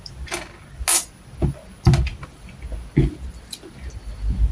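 Small plastic LEGO pieces clicking and tapping as 1x2 slanted tiles are pressed onto bricks: a handful of separate sharp clicks, the loudest about half a second in.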